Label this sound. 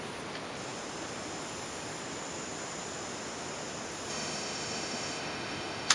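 air rifle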